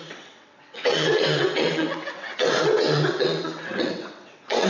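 A person's voice in two loud, sudden vocal outbursts, one about a second in and one near the end, each trailing off over a second or so.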